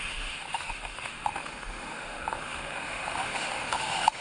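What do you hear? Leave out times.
Motocross bike's engine revving up and down as it is ridden around a dirt track, heard from the rider's helmet, with wind rush on the microphone.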